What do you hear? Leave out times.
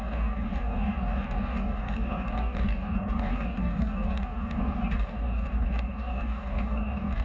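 Loud, steady wind buffeting and road rumble picked up by a camera mounted under the saddle of a moving bicycle.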